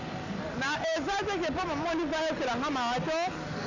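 A person talking.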